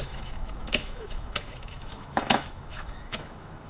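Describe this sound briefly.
Ratchet strap being cranked tight.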